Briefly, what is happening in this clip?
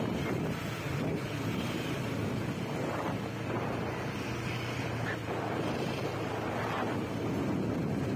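Wind buffeting the microphone on a moving motor scooter, with the scooter's engine and street traffic underneath, rising and falling in strength.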